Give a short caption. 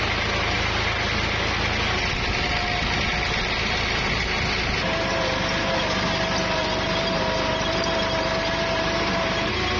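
Farm tractor engine running steadily while the tractor drives along.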